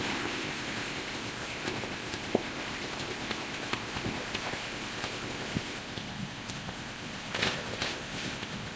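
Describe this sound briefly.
Hand digging tools striking hard earth: a few scattered blows.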